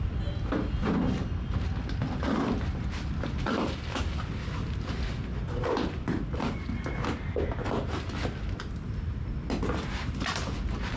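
A package being handled and opened: scattered knocks, light clatters and rustling at irregular intervals over a steady low hum.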